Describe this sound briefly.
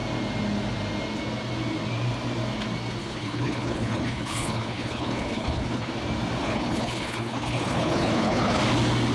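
Upright bagless vacuum cleaner running.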